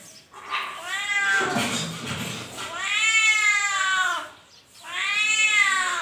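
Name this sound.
cat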